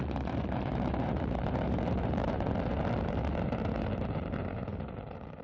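Rocket launch roar: a loud, steady rumbling noise with a crackle through it, fading away near the end.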